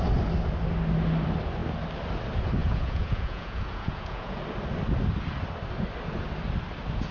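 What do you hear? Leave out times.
Road traffic on a city street.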